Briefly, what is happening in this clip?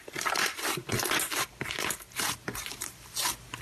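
Slime being squeezed and pressed by hand, giving irregular sticky crackles and clicks.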